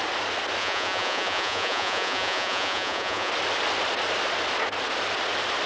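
Steady rushing of a river waterfall: an even, unbroken wash of water noise.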